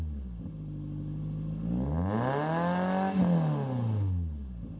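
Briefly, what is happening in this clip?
2007 Toyota Camry SE exhaust through a newly fitted stainless DNA Motoring axle-back muffler.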